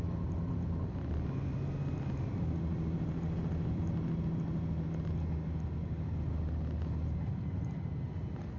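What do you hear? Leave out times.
Cummins ISL9 diesel engine of a 2010 NABI 40-ft suburban transit bus, heard from the rear of the cabin, running and pulling with a deep, steady drone.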